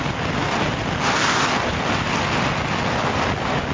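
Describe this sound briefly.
Wind noise from air rushing over the onboard camera's microphone on a Sky Surfer RC glider gliding with its motor off: a steady rush with a few brief louder swells.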